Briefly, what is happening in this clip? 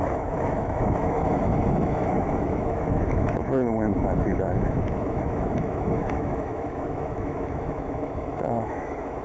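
BMX bike rolling over concrete sidewalk and path, a continuous tyre and road rumble with wind on the handlebar camera's microphone.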